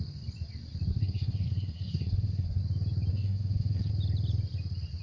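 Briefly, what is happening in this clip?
Insect chorus droning as one steady high-pitched note.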